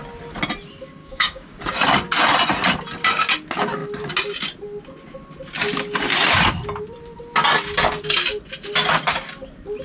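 Leftover tile pieces clinking and scraping against each other as they are picked up and sorted by hand, in repeated bursts of clatter with short pauses between.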